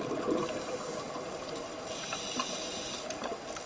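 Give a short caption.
Scuba diver breathing underwater through a demand regulator.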